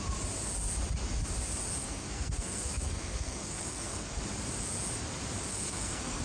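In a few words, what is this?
insects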